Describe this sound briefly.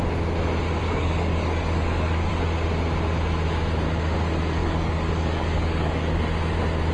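Cessna 172's piston engine and propeller droning steadily in flight, heard from inside the cabin: a constant deep hum with a hiss of wind and engine noise over it.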